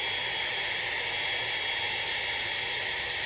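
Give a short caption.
A parked Boeing 737-800's auxiliary power unit running: a steady jet whine and rush with a constant high tone that holds unchanged throughout.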